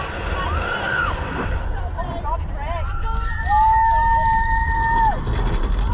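Roller coaster train cresting the lift hill and diving into its first drop, with deep wind and track rumble building as it speeds up. Riders whoop in short cries, then let out one long held scream about three and a half seconds in.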